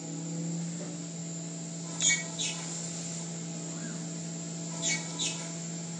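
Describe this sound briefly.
Hurco VMX20 CNC vertical mill cutting aluminium under coolant.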